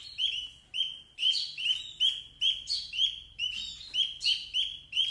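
Young birds nearly ready to fledge calling from their cage in a rapid, unbroken series of short high chirps, several a second. These are hungry begging calls during hand-feeding.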